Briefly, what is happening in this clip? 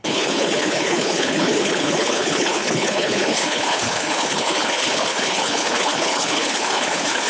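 A small mountain stream pouring down over rocks in short falls: a steady rushing and splashing.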